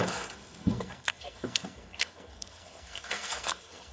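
A person chewing food, with a metal spoon clicking against a ceramic bowl several times.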